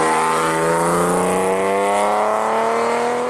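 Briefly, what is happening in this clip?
Rally car engine under hard acceleration.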